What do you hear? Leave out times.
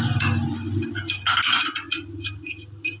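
Small clicks and clinks of a chrome angle valve fitting being turned and worked by hand.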